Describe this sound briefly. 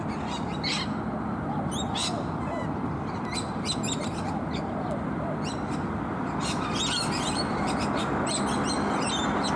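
Rainbow lorikeets calling from a flowering bottlebrush: many short, shrill screeches and chatters, coming in quick clusters throughout.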